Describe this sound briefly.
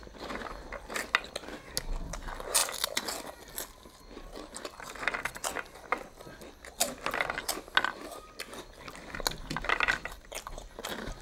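Three people crunching and chewing crisp, tube-shaped ngaprum makak snacks eaten straight off their plates without hands: a dense, irregular run of crunches.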